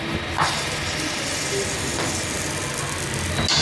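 Wheat-flour pancakes sizzling in ghee on a hot non-stick tawa as they are flipped with wooden spatulas, with two sharp knocks of wood on the pan, about half a second in and, louder, near the end.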